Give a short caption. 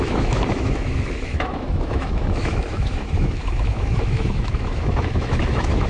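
Wind buffeting a helmet-mounted camera's microphone during a mountain bike descent, over the rumble of the 2021 Giant Trance X 29's tyres rolling on a dirt singletrack. The noise is steady.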